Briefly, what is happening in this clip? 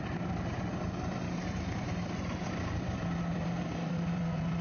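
Kubota DC-70 Pro rice combine harvester running steadily while it cuts and threshes standing rice, its diesel engine humming over the clatter of the cutting and threshing machinery.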